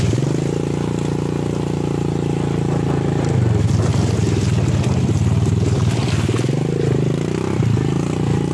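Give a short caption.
Small motorcycle engine running under load.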